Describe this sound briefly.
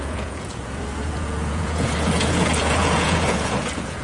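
Diesel engine of a wheel loader running close by, a low steady drone that drops out and comes back several times.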